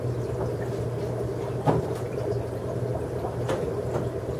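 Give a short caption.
Aquarium filter running, with steady trickling and splashing water over a low hum.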